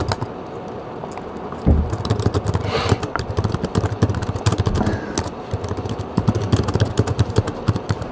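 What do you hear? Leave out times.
Typing on a computer keyboard.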